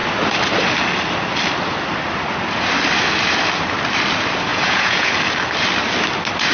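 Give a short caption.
Leafy tree branches rustling as they are cut and gathered by hand.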